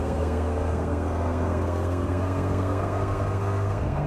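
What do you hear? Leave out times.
Yamaha XSR700's 689 cc parallel-twin engine and exhaust under way, its note rising and falling in pitch several times with the throttle, picked up from a mic in the rider's back pocket.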